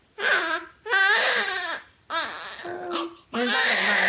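Newborn baby with a cleft palate crying: four short pitched wails with brief silent breaths between them.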